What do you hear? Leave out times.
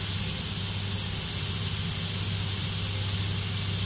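Paint spray gun hissing as it sprays metallic paint, over the steady low hum of the spray booth's ventilation fans.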